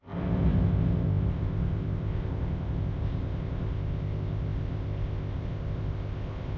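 A steady low mechanical drone, like a running engine, with a constant hum. It cuts out for a moment shortly after the start, then runs on evenly.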